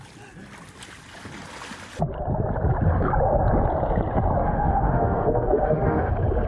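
Water splashing at the surface. About two seconds in, the microphone goes under and the sound turns into a loud, muffled underwater rumble of churning water and bubbling.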